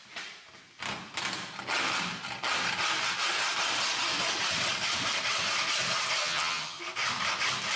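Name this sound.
power tool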